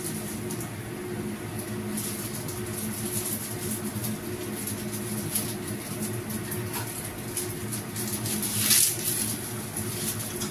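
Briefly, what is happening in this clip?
A frying pan of sardine broth simmering on a gas stove under a steady low hum. A few short, sharp crackles come as dry udong noodles are dropped in by hand.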